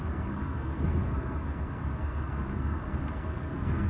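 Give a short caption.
Road noise inside a moving car: a steady low rumble of tyres and engine at highway speed.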